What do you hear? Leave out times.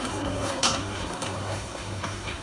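Chewing and mouth noises of a man eating a burger and fries, with scattered soft clicks.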